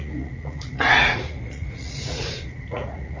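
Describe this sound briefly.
Close-up wet eating sounds of a juicy peeled pineapple: bites into the fruit and sucking of its juice, in a few separate bursts.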